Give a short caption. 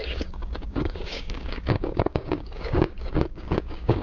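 Hard clear ice being bitten and chewed close to the microphone: a dense run of crunching and crackling.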